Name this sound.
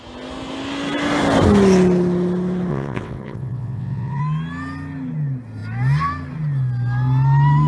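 car engine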